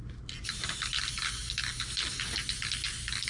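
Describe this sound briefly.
Aerosol spray paint can hissing through a stencil, with many sharp metallic clicks of the can's mixing ball rattling.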